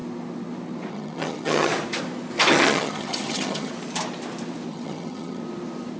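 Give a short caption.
Komatsu hydraulic excavator running steadily, its engine and hydraulics droning.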